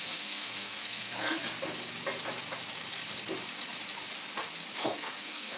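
Sizzling on a Severin electric grill, with tomato slices on the rack and bacon fat in the tray below: a steady hiss with a few faint crackles.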